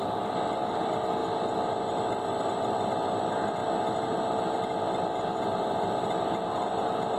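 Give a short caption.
Visco Jet agitator running steadily, its shaft stirring thick orange juice concentrate in a tote: a constant mechanical hum made of several steady tones over a hiss, with no change in speed.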